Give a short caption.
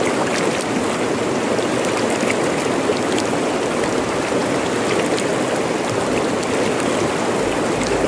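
Fast-flowing river running over rocks: a steady rush of water with scattered small splashes.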